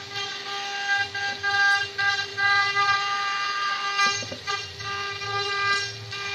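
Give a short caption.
Multi-spindle CNC wood router running, its spindles giving a steady high whine while the bits cut a carved relief panel.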